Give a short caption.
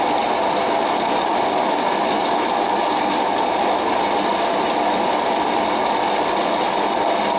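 Hoover Optima OPH714D washing machine during its load-sensing phase.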